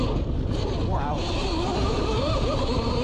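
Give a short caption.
Cake Kalk OR electric motocross bike ridden flat out on a forest trail: the electric motor whine rises and falls with the throttle over a heavy rumble of wind and rough ground.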